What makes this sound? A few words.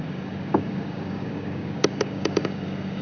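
boat motor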